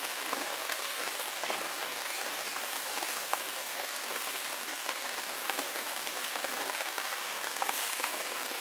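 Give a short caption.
Steady rain: an even hiss with scattered sharp drops striking close by. It opens with a quick run of about eight evenly spaced taps.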